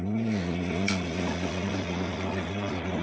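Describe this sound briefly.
Electrolux Time Manager front-loading washing machine running its wash cycle with no drum movement, its faulty state.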